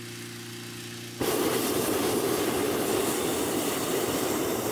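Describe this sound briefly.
A small gasoline engine drives a hot air balloon's inflator fan, running steadily.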